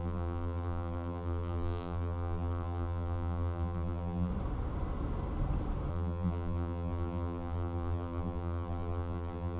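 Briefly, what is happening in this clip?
Steady road noise from a car travelling at highway speed, heard inside the cabin: tyre roar and engine hum.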